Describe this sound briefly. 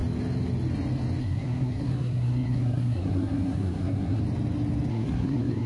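Monster truck engines running hard at full throttle, their pitch rising and falling as the trucks race side by side.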